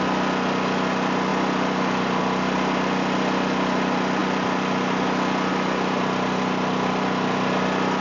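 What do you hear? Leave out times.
Portable generator engine running steadily at constant speed, powering the heating iron of a plastic pipe fusion machine.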